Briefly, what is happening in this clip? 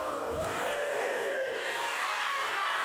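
A group of schoolboys performing a haka: many voices shouting a chant together in loud, sustained calls.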